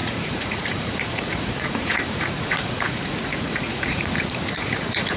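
A cat eating soft, rehydrated cat food from a bowl: faint, irregular chewing clicks, with a few louder ones about one and a half seconds in and near the end.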